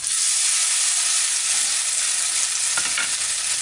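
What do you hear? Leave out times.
Shredded pumpkin pancake batter frying in plenty of hot oil in a nonstick pan.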